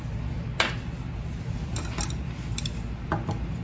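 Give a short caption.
Light clicks and taps of kitchen utensils, a metal spreading knife and chopsticks, being handled and set down on a stainless-steel counter and wooden cutting board. There are about seven short, sharp clicks.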